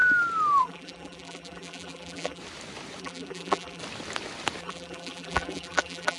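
Wet snow and rain falling steadily onto canal water and a narrowboat, a steady patter with scattered sharp drop ticks. At the very start, one loud whistle glides down in pitch over about a second.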